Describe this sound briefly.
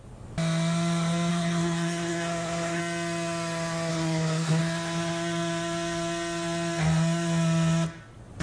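Pneumatic reciprocating air saw with a coarse blade cutting through a plastic radiator fan shroud.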